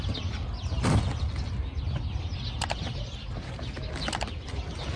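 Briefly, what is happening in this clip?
Scattered knocks and taps.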